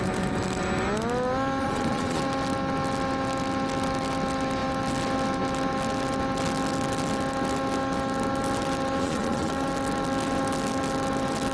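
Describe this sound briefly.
Electric motor and propeller of a PopWing flying wing, heard from its onboard camera in flight, a steady whine over wind rush.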